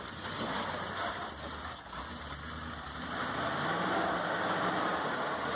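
Early Ford Bronco's engine running at low revs as the truck crawls over rocks, picking up a little after about three seconds.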